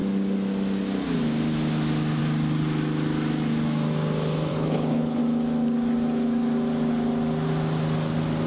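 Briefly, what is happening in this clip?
The Yanmar turbo diesel and jet drive of a Rogue Jet Fastwater 21 aluminium jet boat running on the water, mixed with wind and water noise.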